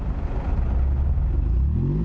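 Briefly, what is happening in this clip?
Mercedes-Benz G-Class engine running under load, revving up and falling back again and again as the SUV sits stuck in mud.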